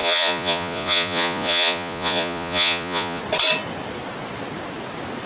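A cat's stainless steel food bowl clinking and rattling in its metal stand as the cat eats from it. It makes a quick, uneven run of metallic clinks with a short ring, about three a second, which stops a little past halfway.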